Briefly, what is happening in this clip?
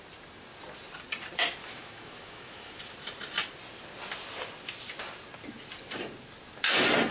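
Irregular clicks, taps and scrapes of plastic and metal parts being handled and fitted around a car headlight.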